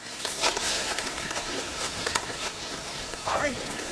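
People running through marsh reeds and wet ground: rustling, crackling and splashing footsteps. A man's voice cuts in near the end.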